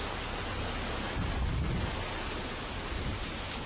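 Steady hiss of wind and rustling on a handheld camera's microphone as it moves through leafy branches, with a low rumble about one and a half seconds in.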